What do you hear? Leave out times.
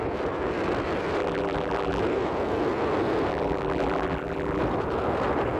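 Steady rushing noise of wind buffeting the microphone outdoors, with no distinct events.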